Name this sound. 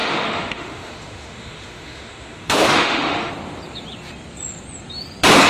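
handgun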